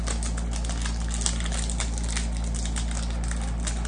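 Small clear plastic jewellery bag crinkling as it is handled and opened: a run of many short crackles, over a steady low hum.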